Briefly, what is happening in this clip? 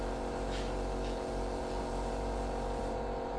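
Loud steady mechanical hum of several constant tones that does not change.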